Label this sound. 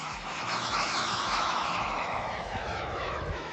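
model jet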